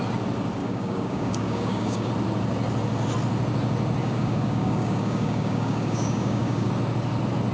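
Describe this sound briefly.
Mercedes-Benz Citaro C2 city bus's rear-mounted six-cylinder engine idling steadily while the bus stands still.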